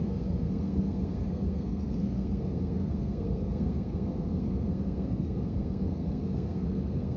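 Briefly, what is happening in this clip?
Airbus A320-family jet airliner taxiing, heard inside the cabin: a steady low rumble of the engines at taxi power.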